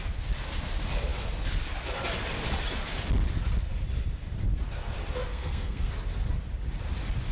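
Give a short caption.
CSX freight train passing close by.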